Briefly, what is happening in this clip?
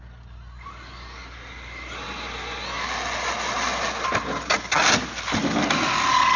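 Traxxas X-Maxx 8S electric RC monster truck with a 4985 1650kv brushless motor driving up an asphalt street toward the microphone.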